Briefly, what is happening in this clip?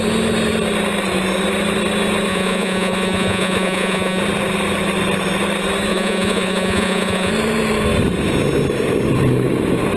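Multirotor drone's electric motors and propellers heard through its onboard camera: a steady buzzing hum over rushing wind noise.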